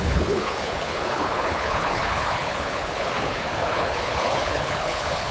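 Sea waves washing onto a rocky shore with wind, a steady rush of noise. A brief low thump of wind buffeting the microphone comes right at the start.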